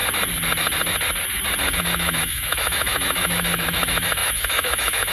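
Spirit box sweeping through radio stations: rapid, even clicking over static hiss, broken by short snatches of low sound from the stations it passes.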